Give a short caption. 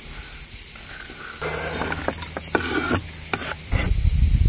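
A steady, high-pitched chorus of insects. Scattered light clicks and knocks come from food being handled at the table.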